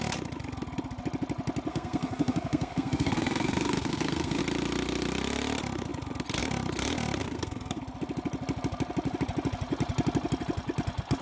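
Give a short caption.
Single-cylinder four-stroke go-kart engine with its governor removed, running through an open straight header pipe with no muffler, really loud. It is revved up to a smooth high speed and dropped back to a choppy low-speed run several times.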